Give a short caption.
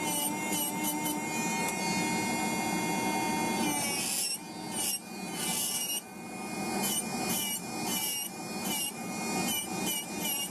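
Electric nail drill running with a rounded-top milling bit grinding gel off fingernails: a whine that wavers in pitch under scratchy grinding in short, repeated strokes.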